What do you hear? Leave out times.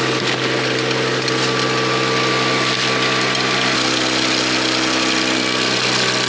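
The small gasoline engine of a Keene dry washer's blower running steadily at a constant speed, with its pitch shifting slightly a few times, while dirt is fed through the machine.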